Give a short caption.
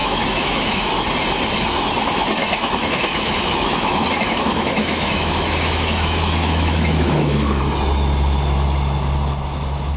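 LHB passenger coaches passing close by at speed: a loud, steady rush of steel wheels on rail.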